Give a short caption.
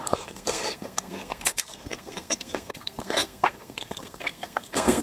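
Close-up mouth sounds of a person slurping and chewing thick, chewy sweet-potato starch noodles (fen haozi) coated in spicy sauce: a run of wet smacking clicks.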